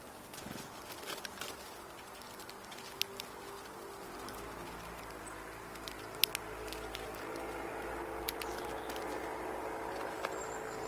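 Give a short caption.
Birds foraging among wood chips, logs and stumps: scattered sharp taps and pecks, irregular and unevenly spaced.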